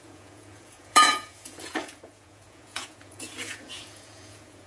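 A slotted steel spatula scraping and knocking against a frying pan while stirring taro pieces into a thick masala gravy. There is one sharp ringing clang about a second in, then a smaller knock and lighter scrapes.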